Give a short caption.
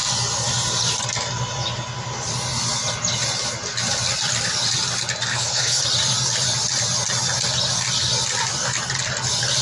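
Aerosol spray can hissing in long sprays with short breaks, aimed over hermetic refrigeration compressors, over a steady low hum.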